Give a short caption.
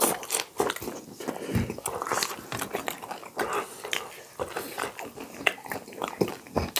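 Close-miked eating: crisp pani puri shells crunching and being chewed, with irregular sharp clicks and small clinks of a fork and spoon against plates and bowls.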